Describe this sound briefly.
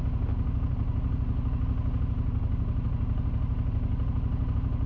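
Motorcycle engine running at a steady, unchanging speed.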